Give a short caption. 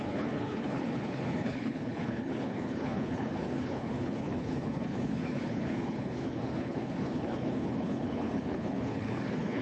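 Coaches of an express train passing at speed, a loud steady rolling rumble with wheel clatter.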